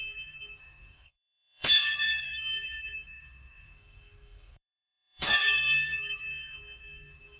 Sound effects > Objects / House appliances
custom sword fencing like rattly hits sounds inspired by heavens feel and demon slayer. utilizing metal silverware spoons and forks with two spoons tied or tapped to a string.